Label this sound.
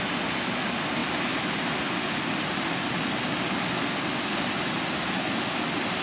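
waterfall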